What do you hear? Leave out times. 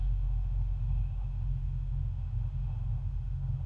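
Steady low rumble of a motorboat under way at slow cruising speed, engine and wind noise on the bow together.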